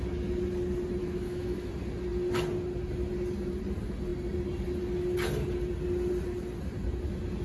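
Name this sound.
freight train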